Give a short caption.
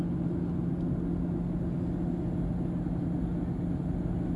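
Steady jet engine and airflow noise inside the cabin of a Southwest Airlines Boeing 737 in flight.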